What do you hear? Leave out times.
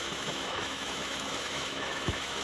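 Electric arc welding: a steady crackling hiss from the arc, with three short sharp pops spread through it.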